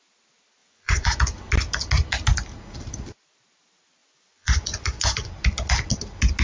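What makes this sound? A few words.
keyboard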